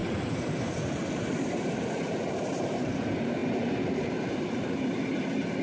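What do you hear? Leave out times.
Steam-hauled train approaching and passing close by.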